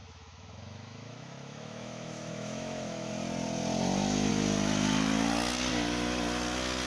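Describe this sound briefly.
Polaris General 1000 side-by-side's engine working hard as it pushes through deep snow, its pitch wavering up and down, with a hiss of tyres churning snow.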